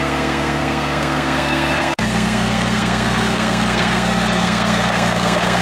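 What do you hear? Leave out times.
Vermeer S800TX tracked mini skid steer's engine running steadily under work, with branches cracking and snapping a few times.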